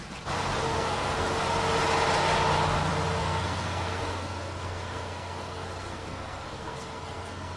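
A ship's onboard machinery hum inside a patrol vessel's corridor: a steady low drone with a few held tones and a rushing air noise. It starts abruptly, swells about one and a half seconds in and slowly eases off.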